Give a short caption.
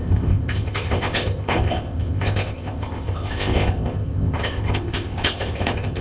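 Komatsu 200 excavator's diesel engine running steadily under irregular clanks, cracks and scraping of house demolition debris being worked by the machine.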